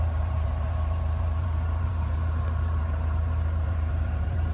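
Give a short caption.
A heavy vehicle idling steadily: a loud, unchanging low hum with faint steady higher tones above it.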